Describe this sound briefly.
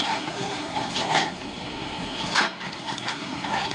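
JCB backhoe loader's diesel engine running steadily while the rear excavator bucket digs into soil, with irregular knocks and clatters of the bucket, earth and stones throughout.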